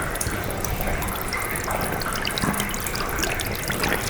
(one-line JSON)
{"title": "Audun-le-Tiche, France - Magéry stairs", "date": "2016-08-20 09:50:00", "description": "The Magéry staircase is a very exhausting stairway descending into the deep mine. This stairway was used by russian prisoners during the World War II, under the german constraint. Russian prisoners, essentially women, were descending into the mine, in aim to work there. It was extremely difficult for them. This recording is when I climb the stairs.", "latitude": "49.47", "longitude": "5.96", "altitude": "333", "timezone": "Europe/Paris"}